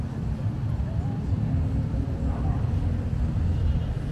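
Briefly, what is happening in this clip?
Outdoor city street ambience: a steady low rumble with faint distant voices.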